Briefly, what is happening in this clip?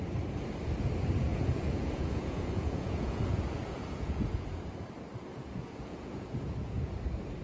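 Steady rushing noise of wind and ocean surf, with a gusty low rumble.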